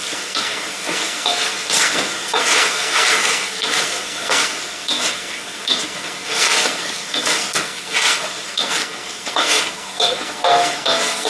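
Spatula scraping and knocking against a steel wok as chicken is stirred, in irregular strokes about twice a second, with a sharper knock a little before the end. The food sizzles faintly underneath.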